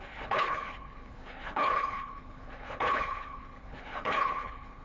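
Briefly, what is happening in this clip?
Diesel pile hammer driving a pile.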